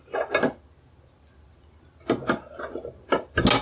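Bolt body of a Danish Krag-Jørgensen rifle being worked in its receiver, steel on steel: a soft scrape about half a second in, then a run of metallic clicks and scrapes in the second half as the bolt is opened and drawn back, the sharpest click just before the end.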